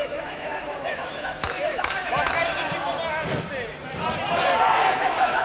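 A handball bouncing a few times on the wooden court floor while several voices of players and spectators shout throughout.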